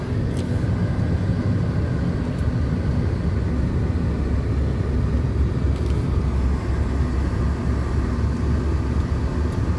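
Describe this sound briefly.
Steady engine and tyre road noise heard inside a moving car's cabin, a low even rumble.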